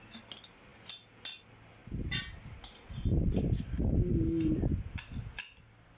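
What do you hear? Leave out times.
Metal chair-frame tubes clinking and knocking together as their ends are fitted into connectors, in scattered sharp clicks.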